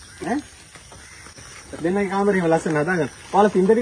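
People's voices in conversation: a short vocal sound about half a second in, then a voice speaking from about two seconds in.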